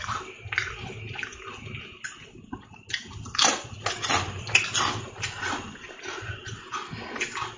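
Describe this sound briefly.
Close-miked crunching of ridged tomato-flavoured Bingo potato chips being bitten and chewed.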